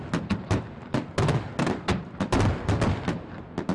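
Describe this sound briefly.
Starmine fireworks barrage: firework shells bursting in rapid, dense succession.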